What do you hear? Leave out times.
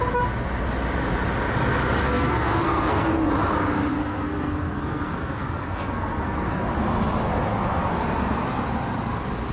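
Road traffic passing.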